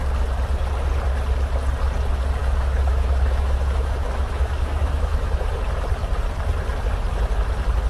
Birkdale St, Los Angeles, CA, USA - Taylor Yard Bridge Construction
Recording captured along the west bank of the LA River as construction of the Taylor Yard Bridge begins for the morning.
Los Angeles County, California, United States of America